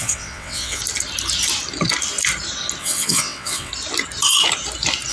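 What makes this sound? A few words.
cutlery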